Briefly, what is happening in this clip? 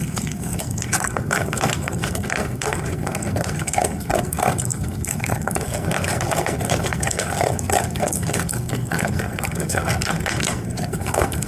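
A dog crunching and chewing dry kibble from a stainless steel bowl, with many irregular crunches.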